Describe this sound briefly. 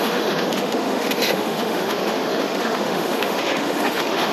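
Plastic packaging crinkling in a few brief bursts as it is handled and stuffed into a bag, over a steady outdoor background rumble.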